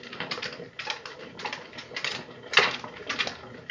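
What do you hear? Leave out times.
Sugar glider running in an enclosed plastic exercise wheel: a fast, uneven clatter of small feet and the spinning wheel.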